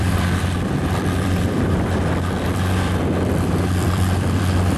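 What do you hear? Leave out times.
Antique farm tractor engine running steadily under load as it pulls a weight-transfer sled, holding an even pitch with no revving.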